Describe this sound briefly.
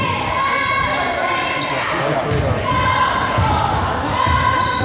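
Basketball sneakers squeaking repeatedly on a hardwood gym floor and the ball bouncing during play, with voices echoing in the hall.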